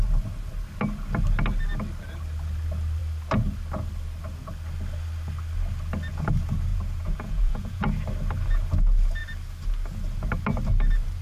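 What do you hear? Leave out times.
Fishing boat on the water.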